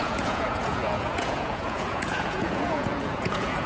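Irregular sharp pops of pickleball paddles hitting the plastic ball and the ball bouncing on court, about five in four seconds, in a large indoor hall over a murmur of voices.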